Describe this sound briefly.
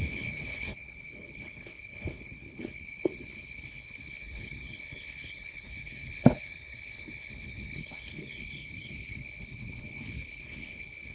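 Night crickets and other insects trilling steadily and high-pitched.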